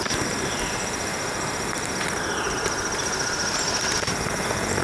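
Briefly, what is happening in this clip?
Steady high-pitched insect trilling, with a few faint clicks.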